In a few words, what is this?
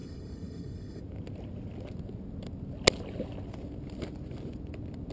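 tackle box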